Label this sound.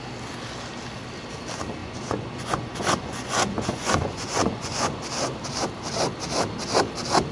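crumpled paper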